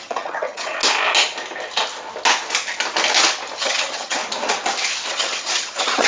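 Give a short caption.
Cardboard and plastic packaging rustling and crinkling as a small blind box is handled and opened, with many sharp clicks and taps.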